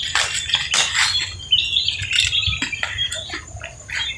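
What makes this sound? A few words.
corn husks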